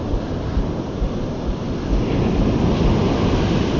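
Ocean surf breaking on a sandy beach, swelling louder a little past halfway as a wave crashes, with wind buffeting the microphone.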